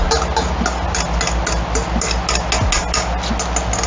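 Wire whisk tapping and scraping against the inside of a stainless steel mixing bowl, a quick irregular run of light metallic clicks, as the last of a vinaigrette marinade is scraped out.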